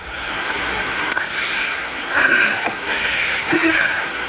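Hiss of an old film soundtrack during a wordless stretch: a steady rushing noise that swells and fades every second or so.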